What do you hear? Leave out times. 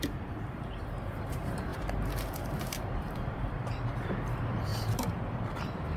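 Small clicks and taps of die-cast model cars being set down on a display stand.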